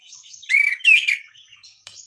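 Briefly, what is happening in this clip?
Male white-rumped shama (murai batu) singing: a string of short, varied, loud phrases of whistles and fast rattling note runs, with brief pauses between them.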